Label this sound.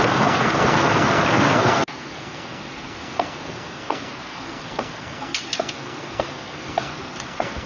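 water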